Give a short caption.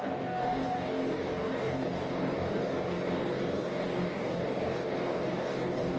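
Small single-engine propeller plane's engine heard from inside the cabin, droning steadily with a constant pitch during a labored climb over the trees.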